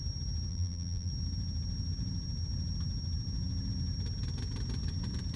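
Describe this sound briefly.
Quad (ATV) engines running, the nearest one idling steadily.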